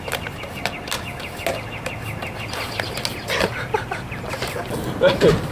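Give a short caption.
Juggling clubs slapping into hands and knocking against each other: an irregular scatter of sharp clacks.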